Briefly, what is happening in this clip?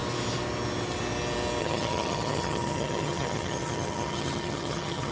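Steady background hum with a few faint, unchanging whining tones, and no distinct knocks or calls.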